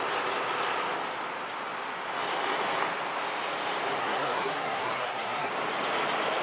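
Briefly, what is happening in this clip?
Steady street noise of vehicles: a tow truck running on a city street, with the rushing of traffic and air.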